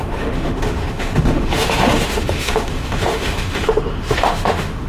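Paper and cardboard rustling as a sheet of paper is pulled out of a cardboard box and handled, with scattered small clicks and taps.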